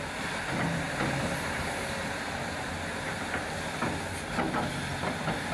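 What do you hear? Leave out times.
Diesel engine of a large Hitachi hydraulic excavator running steadily under load as it digs.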